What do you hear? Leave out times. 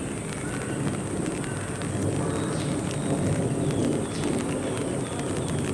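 Outdoor ambience: scattered short bird calls over a steady low background rumble and hiss.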